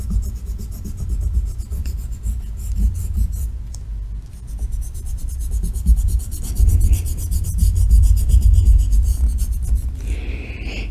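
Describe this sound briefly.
Rubber eraser rubbing back and forth across drawing paper, erasing pencil lines.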